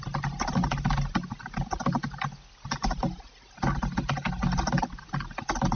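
Computer keyboard typing: quick runs of key clicks, broken by a couple of brief pauses a little after halfway.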